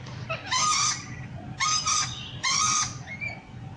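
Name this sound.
cockatoo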